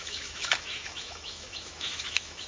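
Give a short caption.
Birds chirping over a steady high-pitched insect drone, with occasional wet squelches and slaps of mud being scooped out by hand.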